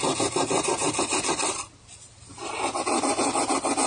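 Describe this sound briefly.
A knife sawing through the wall of a styrofoam cooler, cutting out a round hole.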